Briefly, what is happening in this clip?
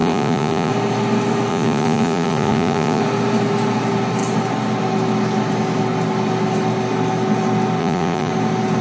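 Philco Air Fry Gourmet Black 1500W air fryer running, its fan giving a steady hum with one clear tone.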